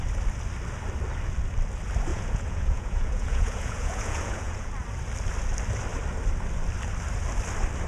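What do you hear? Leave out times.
Wind buffeting the microphone as a steady low rumble, over water lapping against shoreline rocks.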